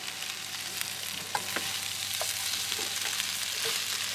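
Fresh spinach sizzling in a frying pan on a gas camping stove as it is stirred with a wooden spoon, with several short knocks of the spoon against the pan. A low steady hum runs underneath.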